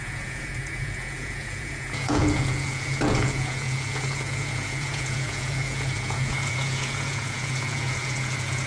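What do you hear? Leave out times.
Chicken, tomato and egg frying in a non-stick pan with a steady sizzle.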